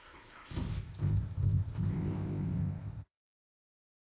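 Subaru EJ205-based forged 2.1-litre stroker flat-four, turbocharged, being cranked on its first start after the build and catching under a second in, then running unsteadily. The sound cuts off suddenly about three seconds in.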